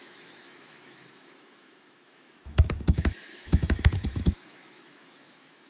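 Two quick runs of sharp plastic clicks, about a second apart, from a camera lens being handled and its caps twisted.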